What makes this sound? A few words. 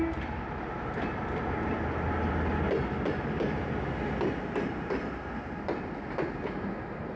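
train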